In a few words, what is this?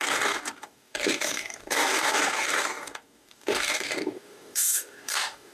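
drink pouring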